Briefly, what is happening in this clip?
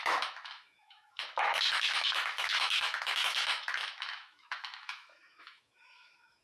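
An aerosol spray-paint can being shaken.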